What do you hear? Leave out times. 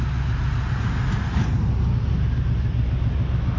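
Steady low engine drone of a distant diesel freight locomotive.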